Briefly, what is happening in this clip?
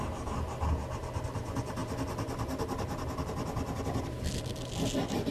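Coloured pencil shading back and forth on drawing paper.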